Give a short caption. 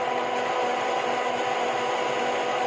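Hand-held immersion (stick) blender running steadily in a plastic beaker, whirring at an even pitch as it blends egg and sunflower oil into an emulsion for alioli.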